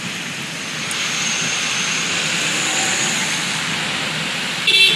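Steady road traffic noise heard from inside a car on a rainy street, swelling about a second in. A short, loud, high-pitched sound cuts in near the end.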